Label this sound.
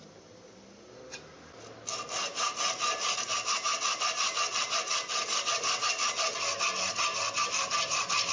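saw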